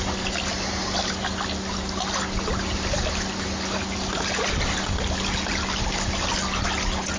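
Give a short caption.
Pool water trickling and lapping, stirred by a 12-volt electric trolling motor running underwater, with a steady low hum and small splashes.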